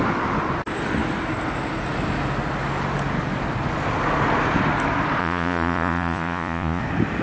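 CP series 2240 electric multiple unit running in toward the platform: a steady rumble of the train with a low hum, the sound cutting out for an instant about a second in.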